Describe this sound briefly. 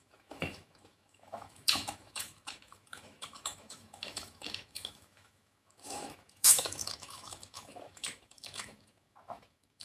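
Close-up mouth sounds of eating spaghetti noodles: wet chewing and smacking throughout.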